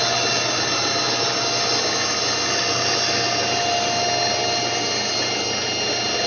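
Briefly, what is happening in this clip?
Table saw running and ripping a pine board, with a wooden wedge in the kerf behind the blade to keep the cut from closing and pinching the blade. The blade gives a steady whine over a sawing hiss.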